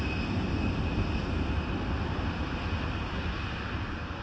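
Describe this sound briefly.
Jet airliner engines spooling up.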